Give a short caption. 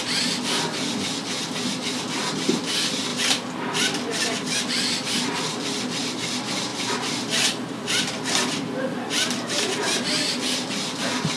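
Lego Mindstorms NXT MindCuber robot turning and tipping a Rubik's cube: its servo motors whir in short, irregular spurts and the plastic cube scrapes as it is rotated.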